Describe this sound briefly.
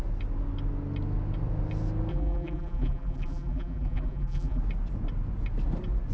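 Inside the cabin of a 2016 Cadillac ATS-V coupe: its twin-turbo V6 pulls hard several times, its note rising with each pull and breaking off for a manual gear change, over a steady low drone of tyre and road noise.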